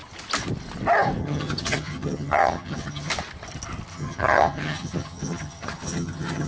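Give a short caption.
A Rottweiler barking at the protection helper.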